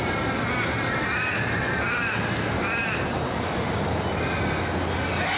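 A sulphur-crested cockatoo gives one loud, harsh screech near the end. Before it come four short, arching bird calls spaced about a second apart, over a steady low hum.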